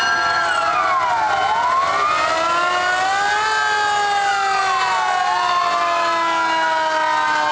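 Several fire truck sirens sounding at once, out of step with each other: slow rising-and-falling wails overlapping sharper up-and-down sweeps, with one tone sliding slowly lower through the second half.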